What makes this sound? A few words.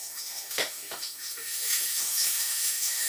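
frying pan sizzle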